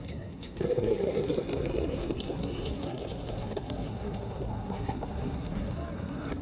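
Water from a water dispenser's spout pouring in a thin stream into a plastic bottle, starting about a second in and stopping just before the end. Its tone rises gradually as the bottle fills.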